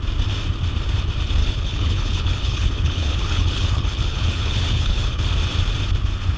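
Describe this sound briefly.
Wind rushing over the microphone together with the steady drone of an adventure motorcycle being ridden at an even speed, with a heavy low rumble and no change in pace.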